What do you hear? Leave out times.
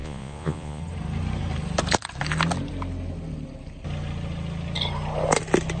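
A car's engine running at low speed, its pitch rising and falling, as a tyre rolls slowly over small objects.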